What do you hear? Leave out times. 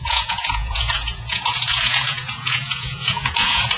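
Clear plastic toy wrappers being crinkled and torn open by hand: stretches of crackling with sharp clicks, stopping and starting throughout.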